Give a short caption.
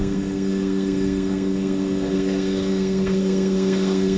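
A steady low mechanical hum.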